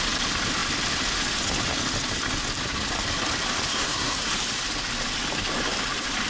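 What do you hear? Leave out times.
Drum shells and an electric guitar dragged over wet asphalt, making a continuous dense grinding and rattling noise. The guitar's scraping comes through its own line signal and the drums through an overhead microphone.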